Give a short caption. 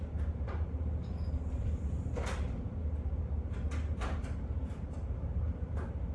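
A steady low hum with scattered short knocks and clicks, like handling things or a door or cupboard being moved.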